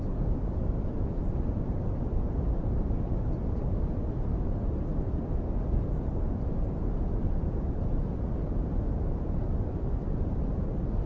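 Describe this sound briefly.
Steady, unbroken rumbling noise, deep and even like brown noise, with no tune or rhythm: the masking sound bed a subliminal track hides its affirmations under.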